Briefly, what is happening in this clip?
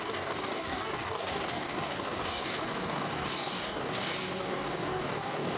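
A British Rail Class 50 diesel locomotive.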